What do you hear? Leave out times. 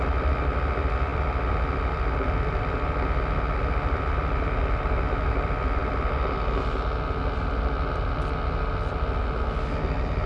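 Tour boat's engine running steadily while underway: a constant drone with a strong low rumble and steady tones, unchanging in level.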